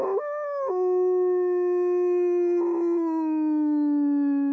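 One long, loud canine howl. It starts higher, drops a step in pitch about a second in, then holds a low note that slowly sinks.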